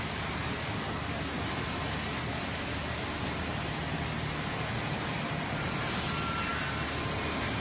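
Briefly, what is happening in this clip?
Industrial plastics-processing machinery running in a factory hall: a loud, steady rushing noise with a constant low hum underneath.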